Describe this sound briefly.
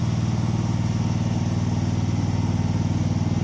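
Feucht OB100 self-propelled fruit pickup machine running steadily, its engine note even throughout, with the clatter of its brush roller and conveyor.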